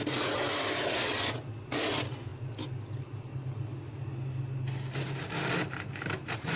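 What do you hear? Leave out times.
A plastic ruler scraping thick frost off the inside of a freezer in repeated strokes of uneven length, shaving the frost loose so it piles up on the ruler.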